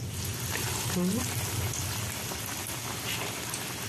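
Hot oil in a wok sizzling and bubbling as a battered, breadcrumb-coated sausage bread roll is deep-fried. The sizzle starts suddenly as the roll goes into the oil and carries on steadily.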